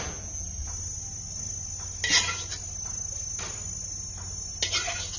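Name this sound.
frying pan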